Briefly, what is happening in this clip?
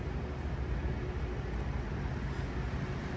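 City street ambience.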